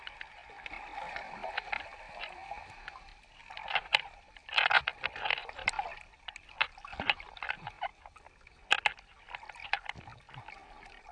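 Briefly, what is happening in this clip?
Water gurgling and sloshing around a snorkeler, broken by many sharp clicks and crackles.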